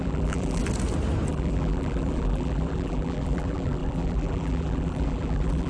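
Steady low outdoor background rumble, with a few faint crisp clicks about half a second in.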